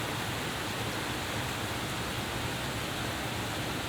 binaural recording. standing on a balcony during heavy shower. rain fading in and out, really quickly form wall of water to sparse drops. neighbor talking on the phone. distant shouts, kids playing outside despite unpleasant weather.
Poznan, Poland, 13 July 2014, 20:20